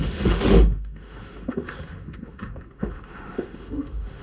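Water sloshing and slapping against the bow of a small boat, loudest in the first second, then quieter with a few faint knocks.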